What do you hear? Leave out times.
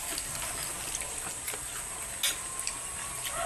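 Eating sounds from people eating fried chicken and rice by hand: quiet chewing and mouth noises.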